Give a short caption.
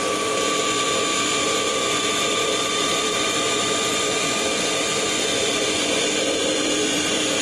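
Large 6 kW DC motor running steadily at speed with a steady whine of several held tones.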